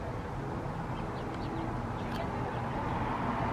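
Outdoor background: a steady low rumble with a few faint, short bird chirps scattered through it.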